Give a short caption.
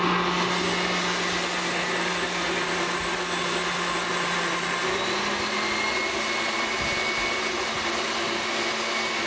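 KitchenAid tilt-head stand mixer running with its wire whip, beating pudding mix so it thickens.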